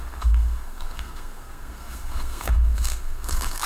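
Hockey trading cards slid and flicked against each other by hand as a stack is flipped through, with soft scuffs, light clicks and a couple of dull bumps. Near the end a louder crinkling rustle starts as a foil card pack is picked up to be opened.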